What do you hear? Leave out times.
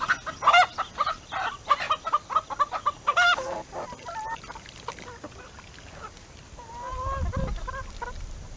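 A flock of chickens clucking as they peck at feed.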